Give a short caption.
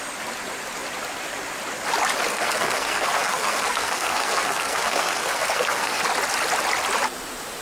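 Shallow rocky stream running steadily.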